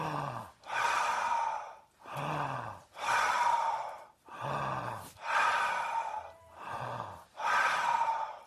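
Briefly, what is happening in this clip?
Rhythmic forced breathing of a group breathing exercise.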